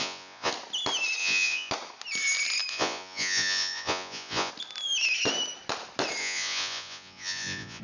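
Aerial fireworks in a rapid series of sharp bangs, with high whistles between them that fall in pitch.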